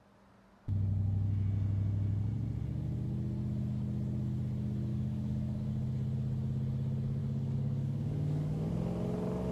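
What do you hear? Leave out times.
Twin-carburettor V8 of a 1960s Ford Galaxie, heard from inside the cabin while driving.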